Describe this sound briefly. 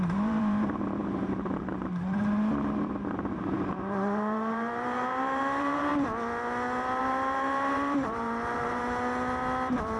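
Kawasaki Z900 inline-four motorcycle engine through an SC-Project S1 GP exhaust, in a tunnel, running loud and repeatedly revving up.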